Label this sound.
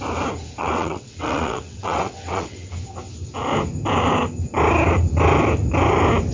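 puppy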